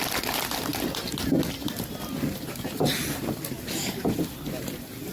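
Footsteps and shuffling of a group walking off a tiled stage: scattered clicks and a few louder thumps, the loudest nearly one and a half seconds in. Indistinct voices run underneath.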